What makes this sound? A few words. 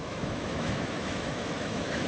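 ocean waves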